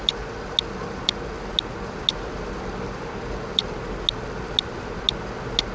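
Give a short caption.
Computer mouse button clicking, about eighteen sharp single clicks at uneven gaps, a few of them softer, over a faint steady hum.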